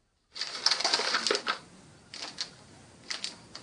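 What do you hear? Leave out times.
Cardboard pieces and paper of a Djeco Tactilo Loto game being handled in its cardboard box.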